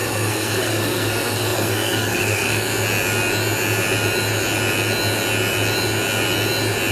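Electric facial cleansing brush running against the skin, a low, steady hum.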